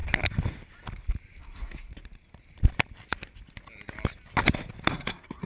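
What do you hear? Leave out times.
Handling noise on the camera's own microphone: loud rubbing and knocking as the camera is pressed against and moved along the metal rail of the elephant seat.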